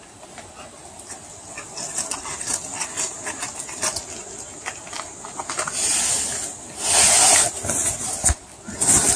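Domestic cat biting and tearing at a slice of ham, then chewing it: faint small clicks and smacks, with a few louder rustling bursts in the second half.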